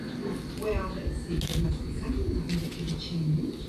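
A boy eating pizza and humming "mm" several times in short low hums, with a sharp click about one and a half seconds in.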